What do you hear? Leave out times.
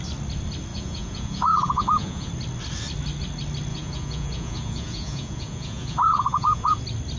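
Zebra dove calling.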